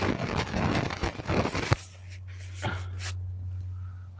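Quick, repeated scraping strokes on metal, a van chassis being scrubbed down to shiny bare metal for an earth strap connection. The scraping stops abruptly about one and a half seconds in, and a steady low hum carries on after it, with a couple of faint scrapes.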